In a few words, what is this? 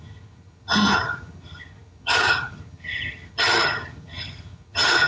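breathing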